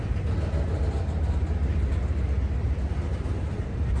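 Freight cars rolling slowly past on the rails, a steady low rumble of steel wheels and trucks.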